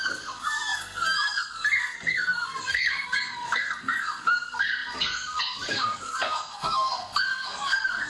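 Several puppies whining and yipping non-stop in overlapping high-pitched cries, each falling in pitch, several a second: hungry puppies begging to be fed.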